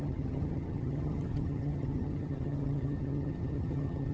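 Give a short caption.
Cabin noise of an Airbus A320neo rolling on the runway: a steady low rumble of the engines and airframe, with a faint steady high whine.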